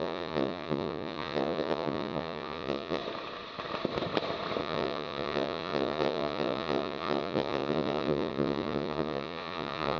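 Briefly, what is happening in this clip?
A 111-shot consumer fireworks cake going off, giving a dense, continuous crackle of many rapid small pops with no break.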